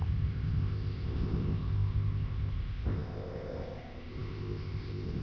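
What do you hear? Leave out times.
Motorcycle engine running steadily at road speed, with wind rushing over the microphone.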